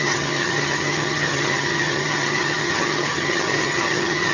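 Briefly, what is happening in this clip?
Electric stand mixer running steadily, its motor whining without a break as it kneads donut dough in a stainless steel bowl.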